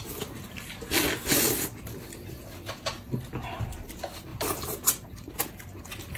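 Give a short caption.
Eating at a table: chopsticks click and tap against ceramic bowls and plates, with several longer slurps of noodles and of soup drunk from a bowl's rim.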